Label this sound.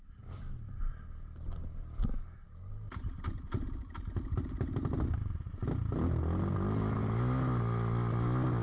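motorcycle engine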